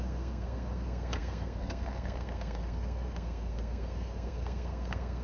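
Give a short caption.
1963 Chevrolet Corvette's 327 V8, fitted with a light cam, running as the car is driven slowly.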